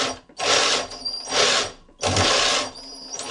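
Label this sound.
gearbox motor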